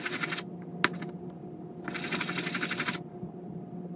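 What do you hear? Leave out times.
Resin die scrubbed face-down in circles on fine white polishing paper for its final polish.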